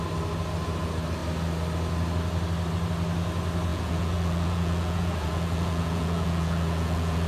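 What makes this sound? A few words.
combine harvester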